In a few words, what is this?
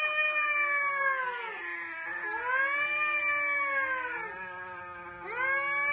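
cat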